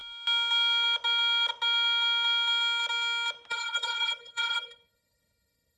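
Garrett Ace 250 metal detector sounding a steady pitched tone that breaks on and off in uneven stretches, some short, one over a second long, then cuts off suddenly about four and a half seconds in. These are erratic false signals from unstable sensitivity, which the repairer puts down to a faulty coil IC.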